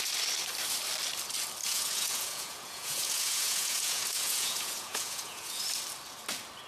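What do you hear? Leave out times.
Dry wood cracking and splintering.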